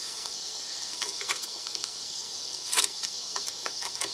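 Light metal clicks and scrapes of a screwdriver working at a U-joint cap and its lock ring in a driveshaft yoke, with one sharper click about three seconds in, over a steady high hiss.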